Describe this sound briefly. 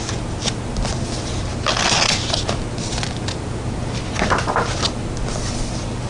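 Pages of a hardback cookbook being turned by hand: several short paper swishes and rustles.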